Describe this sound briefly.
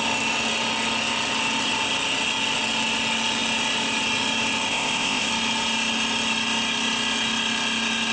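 CNC wood turning lathe running, its spindle whining steadily while the cutter shaves the spinning wooden blank into a table leg.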